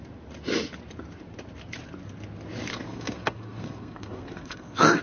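Light clicks and rustling from small things being handled, with a short, louder burst of noise about four and a half seconds in.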